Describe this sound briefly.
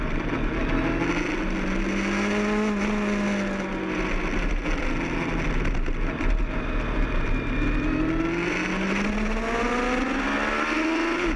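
Sport motorcycle engine heard onboard at track speed, its pitch rising and falling smoothly again and again as the throttle is opened and closed through the corners, over a steady rush of wind.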